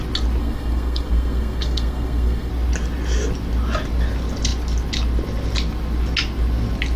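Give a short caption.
A person eating ramen noodles.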